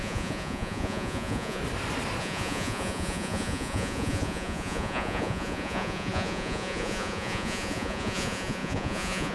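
Coal hopper cars of a freight train rolling slowly past, a steady rumble and hiss with occasional wheel clicks over the rail joints.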